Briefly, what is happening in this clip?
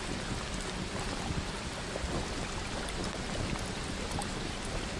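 Steady rain sound with scattered raindrop ticks, unchanging throughout.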